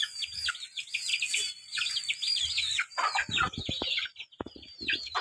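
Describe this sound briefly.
Domestic chicks peeping continuously: many short, high, falling cheeps in quick succession.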